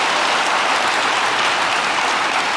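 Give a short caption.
A large audience clapping steadily.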